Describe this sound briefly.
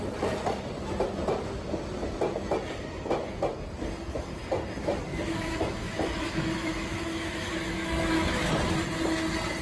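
Freight train of Koki 106 container wagons rolling past, its wheels clacking sharply over the rail joints again and again.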